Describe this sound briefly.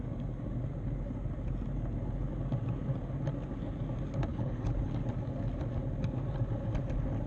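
HO scale model train rolling along the track, a steady rumble of wheels on the rails.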